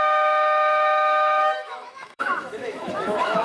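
Basketball scoreboard buzzer sounding one long, steady horn tone that stops about one and a half seconds in, signalling the end of the quarter as the game clock reaches zero. People talking follow.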